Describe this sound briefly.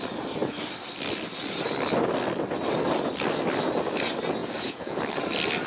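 Thunder Tiger Raptor G4 E720 electric RC helicopter flying 3D aerobatics at a distance, its rotor making a continuous whirring hum, with people talking over it.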